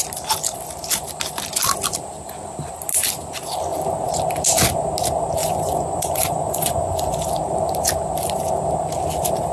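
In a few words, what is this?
slime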